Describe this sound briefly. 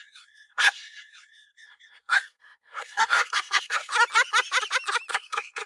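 High-pitched laughter in bursts.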